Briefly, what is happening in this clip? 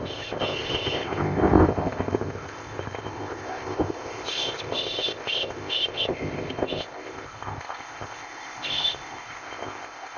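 A motorcycle runs and moves off amid crowd voices. Short horn toots sound in several groups.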